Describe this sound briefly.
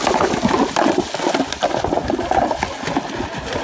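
Horses wading through a shallow, stony river: hooves splashing and sloshing through the water.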